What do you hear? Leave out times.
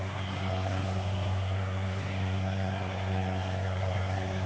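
Sonalika 750 tractor's diesel engine running hard under heavy load as it drags a disc harrow through the soil: a loud, steady, deep drone that holds its pitch.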